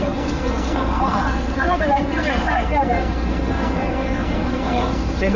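Indistinct chatter of people talking across a busy fish-market floor, over a steady low rumble. The voices are clearest between about a half and three seconds in, and a nearer voice starts just before the end.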